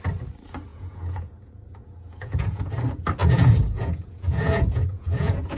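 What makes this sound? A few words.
hose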